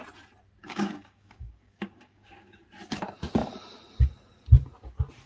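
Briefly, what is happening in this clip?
Handling noises from unboxing massage balls: bursts of rustling and several dull thumps.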